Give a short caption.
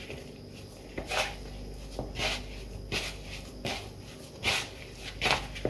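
Hands kneading shortcrust pastry dough in a plastic bowl: irregular soft taps and knocks as the dough is pressed and the bowl shifts on the counter.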